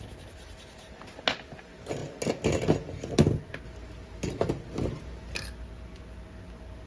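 Handling noise at a workbench: a brush scrubbing over a power-supply circuit board and tools being put down, heard as a string of short scrapes and light knocks through the middle, with a faint steady hum underneath.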